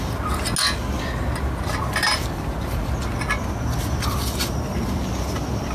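A few light metallic clinks as steel balance shaft bearings are handled against the bores of a 4G63T engine block, the loudest about half a second in and another about two seconds in.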